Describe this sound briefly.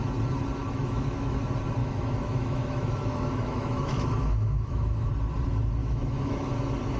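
Glider variometer beeping, its pitch rising and falling as the climb rate changes in lift.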